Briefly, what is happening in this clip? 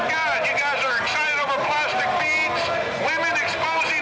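A man's voice amplified through a handheld megaphone, thin and tinny, talking continuously over street crowd babble.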